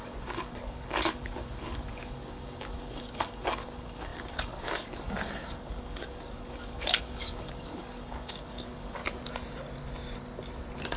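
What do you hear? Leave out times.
Close-up eating sounds: a person chewing and crunching a meal of boiled field snails, spicy yard-long-bean salad and raw greens.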